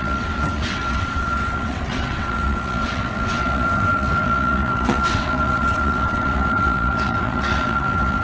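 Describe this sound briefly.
Beseler shrink-wrap bundler and heat-shrink tunnel running: a steady machine hum with a constant high-pitched whine and a low rumble. Several short hisses break in.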